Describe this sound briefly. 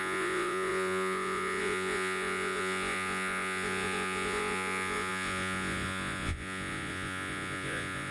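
340 cc fan-cooled two-stroke snowmobile engine under race throttle, revving up and easing off several times.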